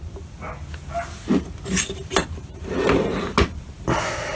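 Cast-iron lathe apron and its fitted shafts and gears being handled on a wooden bench: four light knocks and clinks of metal, the sharpest about three and a half seconds in, then a short scraping slide near the end as the casting is shifted.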